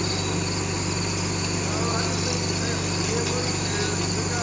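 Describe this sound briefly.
Crickets trilling steadily over the low, even hum of an idling engine.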